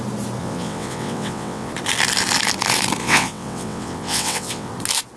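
A strip of self-adhesive sound-deadening foam being cut and handled: faint at first, then short bursts of rustling and crackling from about halfway through.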